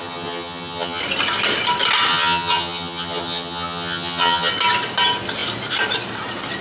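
Metal ladle scraping and clinking against a stainless steel saucepan while stirring onions and spices frying in oil, in two bursts of sharp ringing clinks, about a second in and again about four seconds in.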